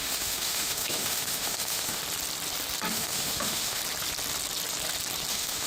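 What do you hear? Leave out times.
Hot oil sizzling steadily around ring doughnuts deep-frying in a pan, with a few sharp clicks.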